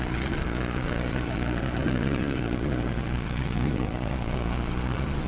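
Municipal suction tanker truck's engine and pump running steadily, drawing water up through a hose.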